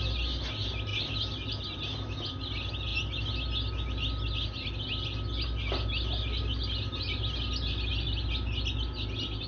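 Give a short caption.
A group of baby chicks peeping without pause, many high chirps overlapping, over a steady low hum.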